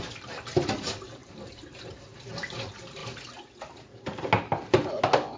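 Kitchen tap running into the sink while a pan is rinsed and scrubbed out, with several knocks and clanks, the loudest a cluster about four and a half seconds in.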